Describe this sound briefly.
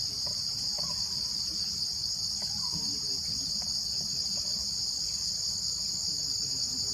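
Dense, steady high-pitched insect chorus that drones on without a break, with a few faint short calls underneath.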